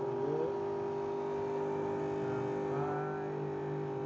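Electric disinfectant fogging machine running with a steady buzzing hum while water is flushed through it as fog to clean it.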